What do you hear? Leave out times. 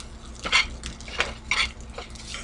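A utensil stirring and scraping egg and onion around a nonstick frying pan: irregular bursts of scrapes and taps against the pan, over a steady low hum.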